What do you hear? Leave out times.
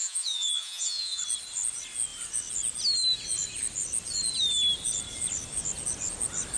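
Nature ambience: crickets chirping in an even, pulsing high trill.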